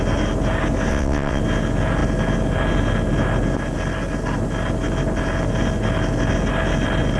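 Helicopter noise heard from inside the cabin: a steady engine and gearbox whine over the fast, even beat of the rotor blades.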